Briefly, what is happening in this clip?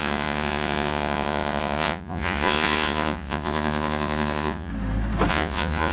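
Hammer SB 400 hydraulic rock breaker hammering rock with rapid, evenly spaced blows of its chisel.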